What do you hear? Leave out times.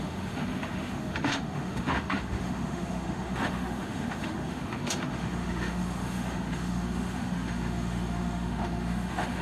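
JCB 3DX backhoe loader's diesel engine running steadily as the backhoe digs. A handful of short, sharp clacks and knocks come from the bucket and arm working in the dirt.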